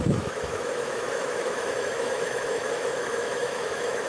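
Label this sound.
hair dryer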